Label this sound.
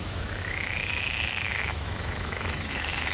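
frog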